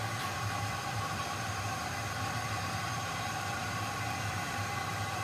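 Steady mechanical drone of glass-studio equipment running, with a single sharp click near the end.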